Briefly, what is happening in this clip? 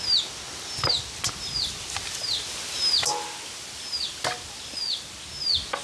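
Knife chopping raw chicken on a wooden cutting board: sharp knocks at uneven intervals. A small bird chirps over them throughout.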